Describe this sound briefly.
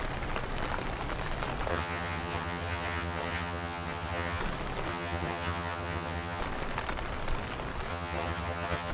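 Heavy rain falling steadily, an even hiss peppered with close, sharp drop impacts.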